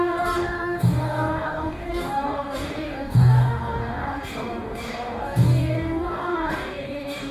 Longshan Temple, 台北市, Taiwan - Chant Buddhist scriptures
Taipei City, Taiwan